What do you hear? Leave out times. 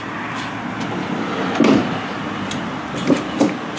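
A car's rear door being handled and shut: a run of knocks and thumps.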